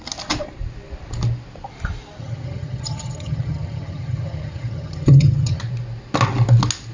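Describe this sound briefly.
A plastic water bottle tipped over a potted plant to water it: irregular clicks and crackles of the handled plastic with small splashes.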